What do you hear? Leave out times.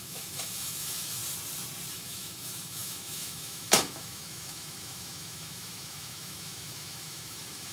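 Kitchen utensil sounds while fried rice ingredients go into the frying pan: scattered taps and clinks.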